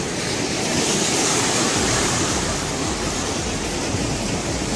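Sea surf washing and breaking against a rocky shore: a steady rush of waves that swells a little about a second in.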